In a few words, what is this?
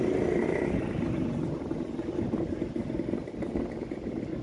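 boat engine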